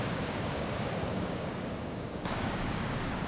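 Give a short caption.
Pacific Ocean surf breaking and washing up the shore.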